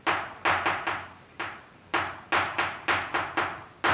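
Chalk writing on a chalkboard: a quick, irregular run of about ten sharp taps and short scrapes as characters are written.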